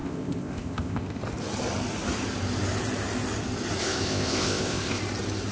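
Boat engine running steadily, with a low hum under rushing wind and water noise that grows louder about one and a half seconds in.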